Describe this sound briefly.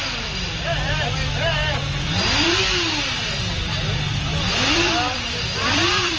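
A motorcycle engine revved repeatedly.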